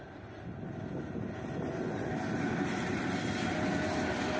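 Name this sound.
freight train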